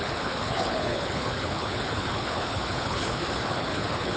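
Steady hiss of heavy rain pouring down on the station roof and tracks.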